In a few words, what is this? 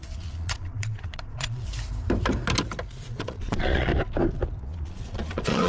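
electric ratchet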